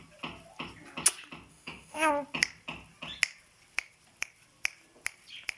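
Caged common myna giving one short call that rises and falls in pitch, about two seconds in. Sharp clicks run through the rest, becoming a crisp run of about two a second in the second half.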